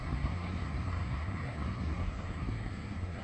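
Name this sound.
outdoor ambience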